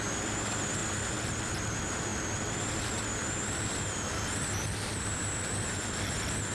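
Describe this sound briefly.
Electric motor and propeller of an RC model plane in flight, heard from a camera mounted on the plane. It runs as a steady drone with a high whine that wavers up and down in pitch, over the rush of wind.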